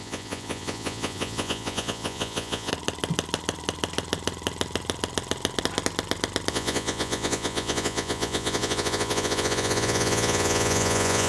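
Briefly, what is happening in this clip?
M12 miniature single-cylinder four-stroke engine running on a hydrogen-oxygen mix.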